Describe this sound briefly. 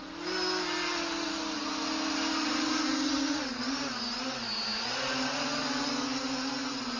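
450-size quadcopter's electric motors and propellers whirring, the pitch rising and falling as the throttle changes.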